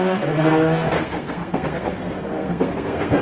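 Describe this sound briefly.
Citroën Xsara WRC rally car's engine passing at racing speed: the revs waver through the corner.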